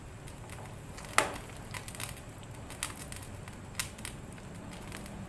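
Plastic ladle stirring chicken soup in an aluminium pot, knocking against the pot in scattered clicks, the loudest about a second in.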